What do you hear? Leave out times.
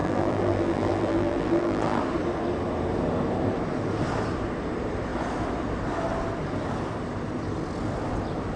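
Road and engine noise heard from inside a moving car in traffic.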